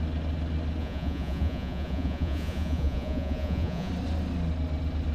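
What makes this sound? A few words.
bus engine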